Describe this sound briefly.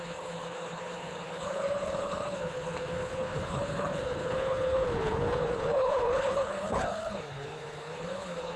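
Small drone's electric motors and propellers whirring in a steady whine whose pitch wavers with the throttle.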